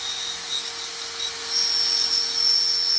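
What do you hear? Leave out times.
Corded electric hand drill running steadily with a high squeal that comes and goes as its bit bores into the threaded steel end of a donkey cart's axle spindle.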